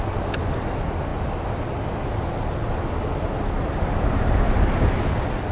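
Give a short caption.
Steady wind noise buffeting the microphone.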